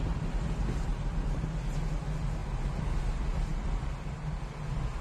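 Steady road and engine noise of a car cruising at highway speed, heard from inside the cabin, with a constant low engine drone beneath it.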